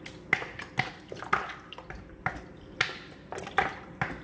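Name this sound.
dishes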